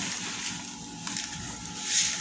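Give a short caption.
Cardboard box being cut open by hand: a blade scraping and slitting through packing tape and cardboard in short, repeated strokes, with rustling and a few sharp knocks.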